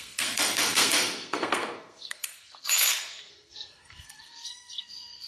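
Stitching chisel being struck repeatedly to punch stitch holes through leather sheath pieces: a quick run of sharp taps, about four a second, that stops about two seconds in.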